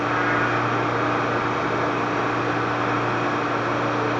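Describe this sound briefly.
New York City subway train standing at the platform, its onboard equipment giving a steady hum with a low drone.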